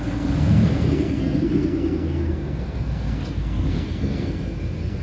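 Ford Mustang engine and exhaust as the car drives slowly past, swelling to its loudest about a second in, then settling into a low, steady drone.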